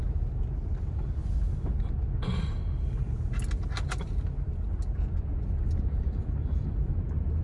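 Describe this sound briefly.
A car driving on a wet road.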